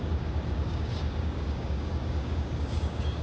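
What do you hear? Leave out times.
Diesel engine of a Hyster reach stacker running steadily, a deep even rumble, with a few short knocks scattered through it.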